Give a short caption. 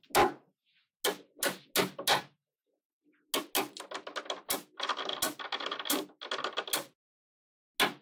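Magnetic balls clicking and snapping together as small blocks of them are pressed onto a structure.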